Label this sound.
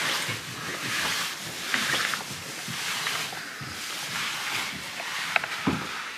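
footsteps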